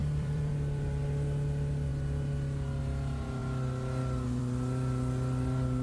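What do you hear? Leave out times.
A tour jeep's engine running steadily while driving, heard from on board.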